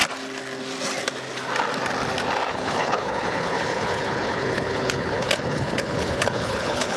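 Skateboard wheels rolling over rough asphalt, a steady gritty rumble that grows louder about one and a half seconds in, broken by sharp clacks of the board hitting the ground, the first just after the start as the board lands off a ledge.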